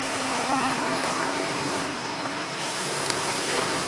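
A steady engine-like hum over a continuous hiss; the hum's pitched drone weakens about halfway through.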